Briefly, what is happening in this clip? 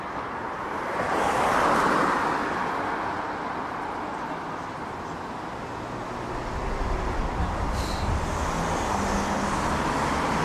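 Tram in motion: steady rumble and running noise.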